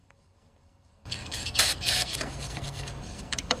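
Metal parts of a Puch Maxi E50 moped engine's disassembled top end rubbing and scraping as they are worked by hand, starting about a second in, with a few sharp clicks near the end.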